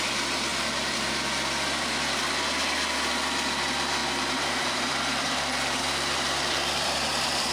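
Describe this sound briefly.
Diesel engine of a TYM compact tractor running steadily while it pulls a land plane, whose blades scrape through gravel and dirt.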